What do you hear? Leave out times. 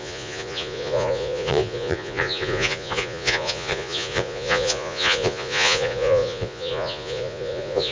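Scattered light knocks and clicks of a wooden folding-kayak frame being handled as a foam-padded tube is fitted onto its ribs and stringers, with birds chirping throughout.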